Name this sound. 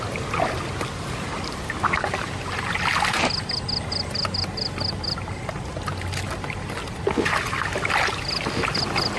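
water splashing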